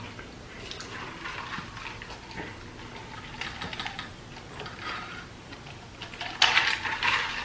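Close-miked eating: faint chewing and small clicks of forks against plates, with a louder patch of eating noise about six and a half seconds in.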